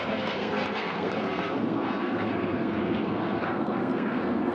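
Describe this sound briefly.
Jet noise from Kawasaki T-4 trainers' twin IHI F3 turbofan engines as the aircraft fly past overhead. It is loud and steady.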